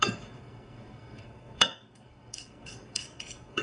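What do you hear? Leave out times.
Metal forks clinking and scraping against a ceramic baking dish while tossing a salad and breaking up avocado.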